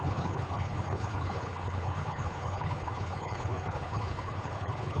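OO gauge model train running, its rake of wagons rolling steadily along the track with a low hum and a few faint clicks.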